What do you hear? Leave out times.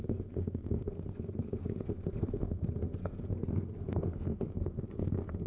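Wind buffeting and the steady rumble and rattle of a mountain bike rolling over a gravel road, heard through a camera riding on the moving bike, with many small clicks and knocks from the rough surface.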